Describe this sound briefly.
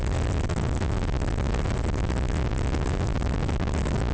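Onboard sound of a Skywalker 1900 FPV plane in flight: its electric motor and propeller running steadily under loud wind rush.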